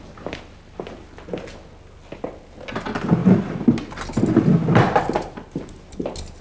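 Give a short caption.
Small objects and papers handled at a wooden desk: scattered light clicks and taps.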